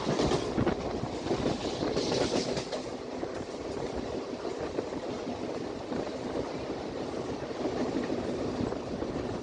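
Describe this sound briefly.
Mumbai suburban electric local train running, heard from on board: a steady rumble with wheels clattering over the rail joints.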